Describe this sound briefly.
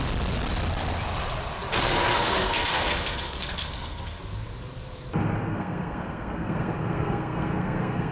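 Road traffic with a box truck's engine running as it nears the underpass.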